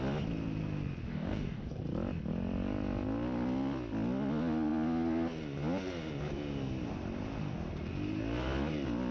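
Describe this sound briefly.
Dirt bike engine revving hard and easing off over and over as it is ridden round a motocross track, its pitch climbing and dropping repeatedly with brief dips in between.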